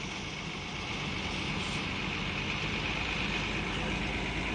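Mercedes-Benz intercity bus's diesel engine running steadily as the bus gets under way, with a steady hiss over the low rumble.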